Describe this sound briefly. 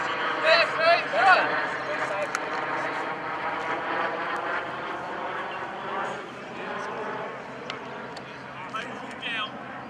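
Men shouting short calls across a gridiron field at the line of scrimmage.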